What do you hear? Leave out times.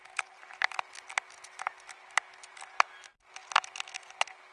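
Plastic keycaps being pulled off a NuPhy Air75 V2 low-profile keyboard with a keycap puller and set down on the desk.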